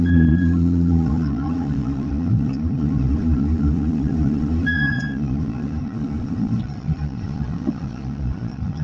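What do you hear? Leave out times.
Inside a moving car.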